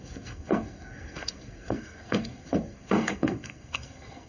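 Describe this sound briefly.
Metal spoon knocking and scraping against a bowl while stirring ground egusi melon seeds with a raw egg: a run of irregular sharp taps.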